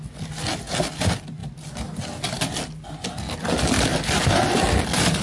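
Honeycomb kraft paper wrapping crinkling and rustling as it is untied and peeled back by hand, getting louder and busier in the second half.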